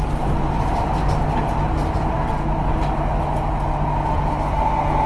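Steady running noise inside the carriage of a moving electric multiple-unit train: wheels rumbling on the rails with a constant hum.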